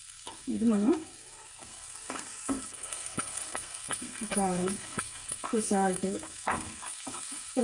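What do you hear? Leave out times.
Egg and diced potatoes frying in a pan.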